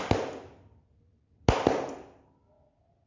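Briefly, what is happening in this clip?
Hand claps in quick pairs.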